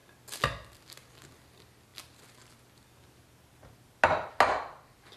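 A glass mixing bowl knocking against a stone countertop as it is handled and set down: a few sharp knocks, the two loudest close together about three and a half seconds in.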